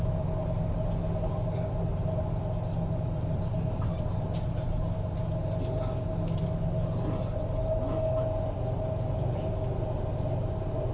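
Electric passenger train running at speed, heard from inside the carriage: a steady low rumble from the wheels and track, with a constant mid-pitched hum and faint light rattles.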